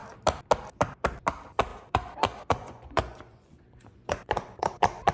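Silicone pop-it fidget toys, their bubbles pressed in one after another by fingers, popping in a quick run of about four pops a second, with a short break about three seconds in.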